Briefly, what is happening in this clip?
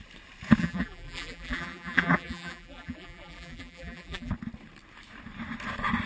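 Indistinct voices of the rowers in short bursts over the splashing of water and oar strokes on choppy water.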